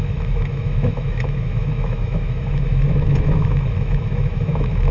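Car driving on a gravel road, heard from inside the cabin: a steady low rumble of engine and tyres that grows a little louder near the end.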